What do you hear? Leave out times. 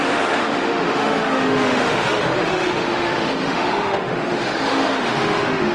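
A pack of Strictly Stock short-track race cars running hard together, several engines heard at once, their pitches rising and falling as the cars pass.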